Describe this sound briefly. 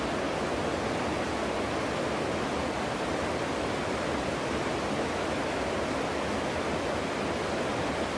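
Fast mountain river rushing over rocks and rapids: a loud, steady wash of water that does not change.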